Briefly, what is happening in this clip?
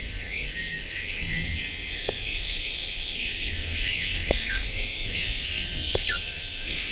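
Many wild songbirds singing at once in the surrounding forest: overlapping chirps and warbling phrases, with a steady high hiss and a few faint clicks.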